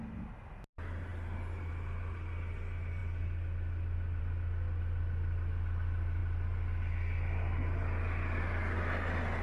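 Heavy truck's diesel engine running with a steady low drone, after a cut about half a second in; a hiss of rushing noise builds over the last few seconds, as from the truck drawing closer.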